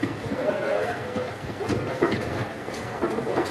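Indistinct voices over a steady background rumble, with a few faint clicks.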